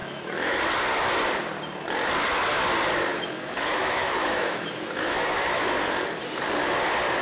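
Loud motorcycle engine running hard inside a steel-mesh globe of death. It swells and dips about every second and a half as the bike circles the sphere.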